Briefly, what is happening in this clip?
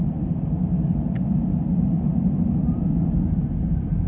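Airbus A320 jet engines heard from inside the cabin: a steady low rumble.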